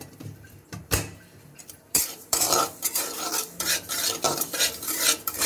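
Steel spatula stirring and scraping dry semolina around a metal kadai while it is lightly warmed. A couple of knocks come first, then from about one and a half seconds in there are rapid scraping strokes, about three a second.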